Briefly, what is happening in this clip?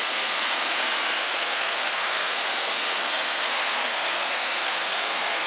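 Mountain stream running over rocks and small rapids: a steady, even rush of water.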